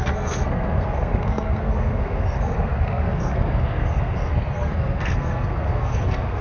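Outdoor ambience dominated by wind rumbling on the microphone, with faint high-pitched chirps dotted through it.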